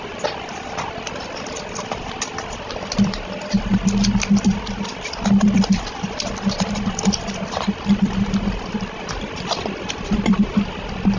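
Close-miked wet chewing and lip-smacking of curry and rice, with many sharp little smacks and clicks. Partway through comes the squelch of curry-soaked rice being mixed by hand on the plate.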